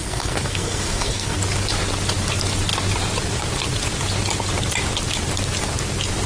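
Dog gnawing a fresh beef bone, its teeth clicking and scraping on the bone in an irregular run of small cracks. A steady low hum runs underneath.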